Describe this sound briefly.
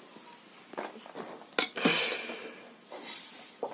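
Metal spoon scraping and knocking against a steel cooking pot as cooked rice is scooped out and served.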